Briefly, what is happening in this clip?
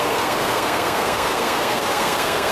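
Steady rush of wind buffeting the microphone of a camera on a moving scooter, with a faint steady hum from the scooter's engine under it.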